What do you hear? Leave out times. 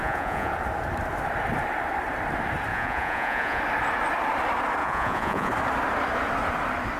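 Steady outdoor background rumble with wind gusting on the microphone.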